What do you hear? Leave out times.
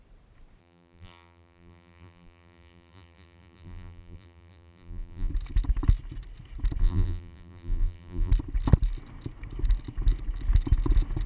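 Mountain bike rolling down a rough dirt trail: tyre noise, bike rattle and sharp jolts from bumps, with wind rumbling on the camera microphone.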